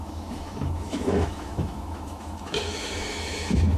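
Hardwood bongossi strips being handled and slid against each other. A short scuff comes about a second in. About two and a half seconds in, a sudden scraping hiss lasts about a second as a strip slides into place easily.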